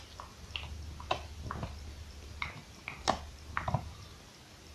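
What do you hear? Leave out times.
A dog gnawing on a bone: irregular clicks and cracks of teeth on bone.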